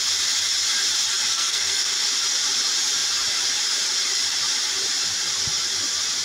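Pressure cooker whistling: a loud, steady hiss of steam escaping past the weighted vent on the aluminium lid, easing slightly. The whistle is the sign that the cooker has come up to pressure, and the whistles are counted to time the cooking.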